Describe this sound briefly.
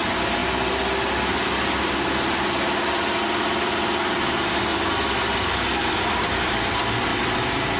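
IFA truck's diesel engine running steadily under load as the truck crawls through a muddy ditch, its note rising and falling slightly.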